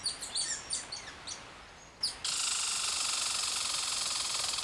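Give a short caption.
A looped nature sound track.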